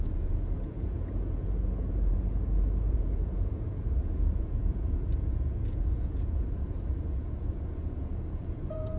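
Low steady rumble of a car's engine and road noise, heard from inside the cabin as it crawls slowly through a traffic jam.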